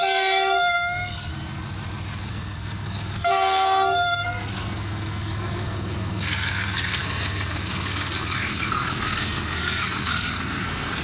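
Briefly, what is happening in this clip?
GE-built WDG4G diesel-electric locomotive.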